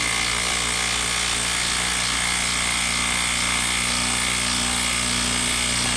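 Kobalt 24-volt brushless quarter-inch impact driver hammering steadily as it drives a long screw down into a wooden stump, under continuous load with a steady whine.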